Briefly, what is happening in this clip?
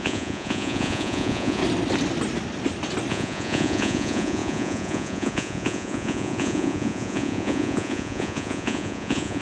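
Empty grain hopper wagons of a freight train rolling past close by: a steady rumble with wheels clattering over the rail joints.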